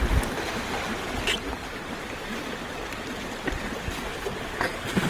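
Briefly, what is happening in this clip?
Swollen, fast-flowing creek rushing steadily.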